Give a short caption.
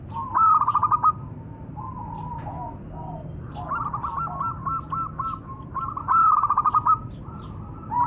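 Zebra doves cooing.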